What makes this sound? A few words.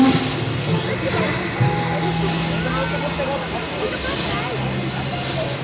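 steam whistle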